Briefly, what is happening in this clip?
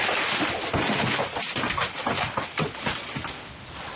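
Pack mules and a man moving through leafy forest undergrowth.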